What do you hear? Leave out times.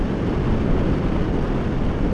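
Airflow of a paraglider in flight buffeting an action camera's microphone: a steady, loud low rumble of wind noise.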